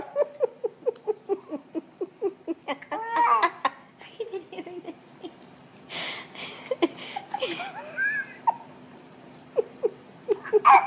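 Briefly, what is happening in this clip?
Laughter in bursts, a baby's among it.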